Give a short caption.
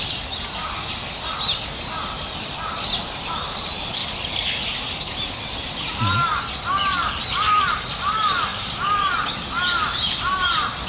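Small birds chirping and twittering throughout.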